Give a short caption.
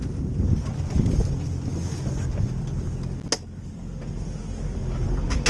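Boat's outboard motor idling steadily, with wind on the microphone.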